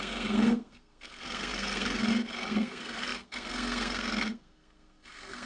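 A 1-inch round bowl scraper cutting the inside of a spinning green casuarina bowl on a lathe, a rasping hiss of wet wood being shaved. It comes in three passes, the longest in the middle, broken by two short pauses as the tool is lifted off.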